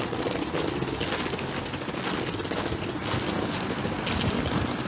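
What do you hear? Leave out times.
Street noise with a continuous rattling crackle, including vehicles on the cobbled roadway.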